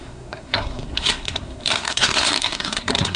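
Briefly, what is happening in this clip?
A crinkly plastic packaging pouch being handled and cut open with scissors.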